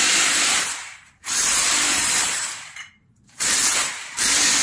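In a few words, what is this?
rotary hammer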